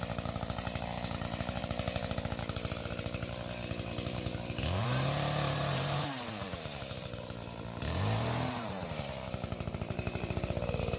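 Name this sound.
chainsaw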